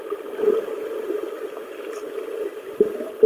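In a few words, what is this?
water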